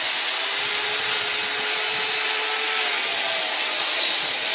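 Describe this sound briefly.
INTERTOOL DT 2204 electric chainsaw running under load, its chain cutting through a log. The motor's pitch keeps dipping and recovering as the chain bites into the wood.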